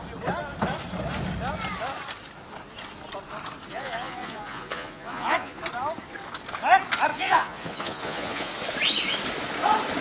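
A horse's hooves clopping as a single-horse driving carriage crosses a wooden bridge, with people talking in the background throughout.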